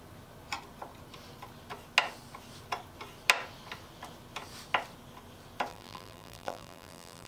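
Irregular sharp metal clicks and taps, about ten of them, from a small screwdriver and saw-handle screws knocking against a small metal tin and its lid. The loudest come about two and three and a half seconds in.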